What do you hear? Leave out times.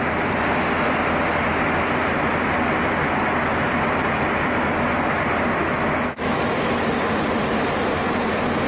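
Boeing 737-800 flight-deck noise in the climb: a steady rush of air over the cockpit and engine noise, with a low steady hum underneath.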